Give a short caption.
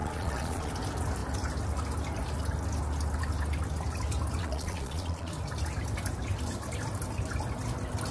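Water trickling and dripping steadily, over a low steady rumble.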